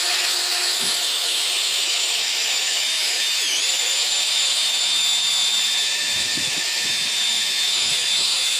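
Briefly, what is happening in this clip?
Makita cordless drill spinning a wire brush against the wire bars of a dish rack, scrubbing dirt off the metal: a steady high motor whine with harsh scraping.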